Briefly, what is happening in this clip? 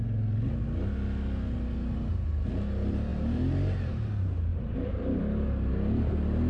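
ATV engine idling with a steady low pulse.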